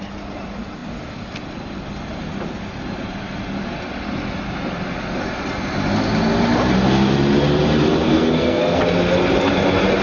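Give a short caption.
Electric multiple-unit train departing and accelerating past: its traction motors give a whine in several tones that climbs in pitch as it gathers speed, over the rumble and clatter of the wheels on the rails.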